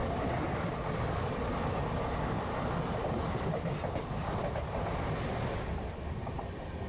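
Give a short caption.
A moving express train heard from an open coach doorway: steady loud running noise of wheels on rail.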